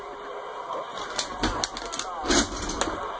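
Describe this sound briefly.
CB radio receiving distant skip stations on channel 28 AM: several garbled, warbling voices talking over one another, too broken to make out, with frequent sharp static crashes and clicks.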